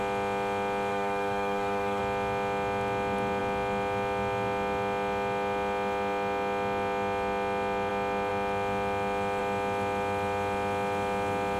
Into a small village, there's a power station placed into the bus stop. I was heckled by the by noise of a so small machine. What a nuisance...
11 August 2017, 16:15